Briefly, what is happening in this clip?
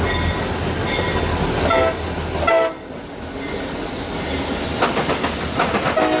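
Diesel locomotive air horn sounding a series of long and short blasts, over the low rumble of a train on the rails.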